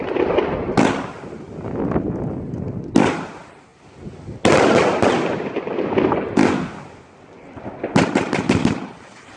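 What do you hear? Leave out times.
A 100-shot fan-formation firework cake (Blending Scars) firing in rapid succession: shot after shot of sharp bangs, often in quick clusters, with crackling star bursts.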